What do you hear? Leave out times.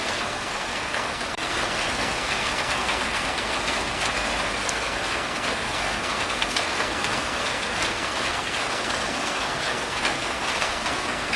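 Steady, dense rain falling on a corrugated tin roof, with runoff streaming off the roof edge.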